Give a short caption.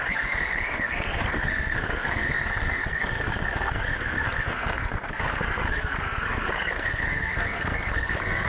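HPI Savage XS Flux brushless RC truck running away at speed, its motor and drivetrain running hard with a steady high whine.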